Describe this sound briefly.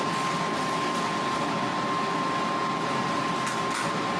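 Steady whirring of ventilation machinery, like a fan or air-conditioning unit.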